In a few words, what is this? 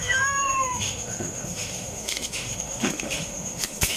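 cat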